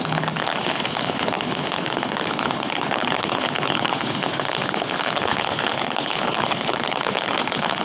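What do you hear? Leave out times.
Steady rain falling, a dense pattering of many small drop ticks on hard wet surfaces. A faint low hum comes and goes underneath.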